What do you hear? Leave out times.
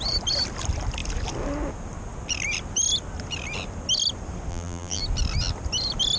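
Terns calling, a juvenile and its adult parent.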